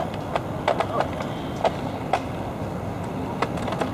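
Sharp clicks and knocks, about seven at irregular intervals and the loudest a little past two seconds in, from the aluminium frame parts of a Bergans Ally folding canoe being fitted and clipped into place. Under them runs a steady low background noise.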